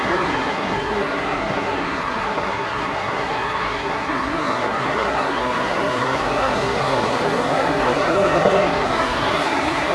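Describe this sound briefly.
Heavy diesel construction machinery, a crawler crane working a diaphragm wall grab with a wheel loader close by, running with a steady engine drone.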